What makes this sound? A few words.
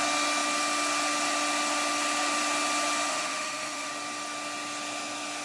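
hair dryer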